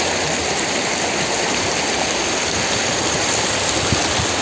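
River water rushing: a steady, unbroken wash of flowing water.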